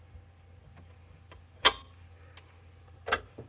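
Clicks and clatter of test leads and probe clips being unclipped and handled on the bench, with two sharper, louder clicks about one and a half and three seconds in, over a faint steady low hum.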